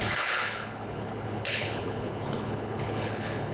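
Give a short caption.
Forks clinking and scraping against plates as two people eat noodles, many short, sharp clicks throughout.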